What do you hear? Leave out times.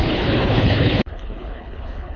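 Passenger train running past on the line, a loud steady rumble of wheels and engine.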